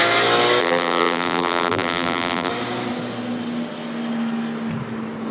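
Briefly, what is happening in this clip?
Porsche 992 GT3 R race car's 4.2-litre flat-six, fitted with a silenced exhaust, passing at speed several times.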